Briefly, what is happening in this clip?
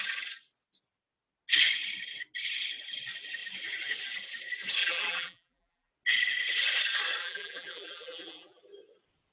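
Turning gouge cutting cherry on a spinning bowl on a wood lathe, shaving wood in three passes.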